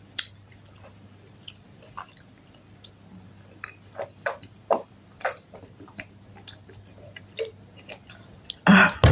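Close-up eating sounds: chewing with many small, sharp wet mouth clicks, and sips of water from a plastic bottle about halfway through. A louder thump comes near the end.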